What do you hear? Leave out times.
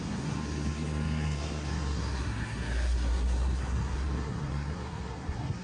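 Street traffic.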